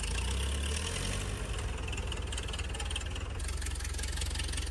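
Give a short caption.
Tractor engine running steadily at low revs, its level swelling and easing a few times.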